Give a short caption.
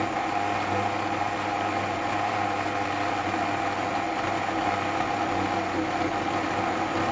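Tefal Powelix jug blender motor running steadily on its low speed, 1, blending soaked beans, peppers and water into a thick paste.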